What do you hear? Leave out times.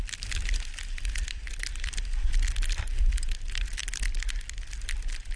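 Snowboard riding through deep powder snow: a continuous crunchy, crackling hiss of the board cutting the snow.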